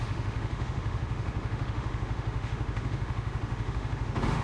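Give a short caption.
Suzuki Raider 150 Fi single-cylinder motorcycle engine running with a steady low rumble.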